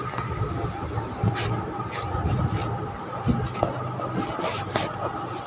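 Paper or card being scratched and handled by hand, in short scratchy bouts, over a steady electrical hum.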